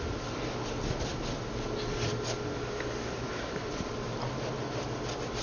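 Large soft watercolour brush stroking water across watercolour paper: a few soft, brief brushing sweeps, wetting the sheet so the colours will spread.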